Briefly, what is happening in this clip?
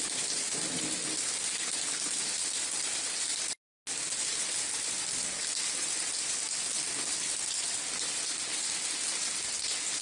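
Steady rain falling and pattering on surfaces, a dense even hiss of drops.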